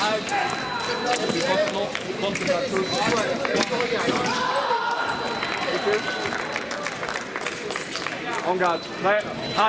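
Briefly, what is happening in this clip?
Men's foil bout: repeated sharp thumps and clicks from the fencers' feet stamping on the piste and their blades meeting, over a steady background of many voices in a large hall.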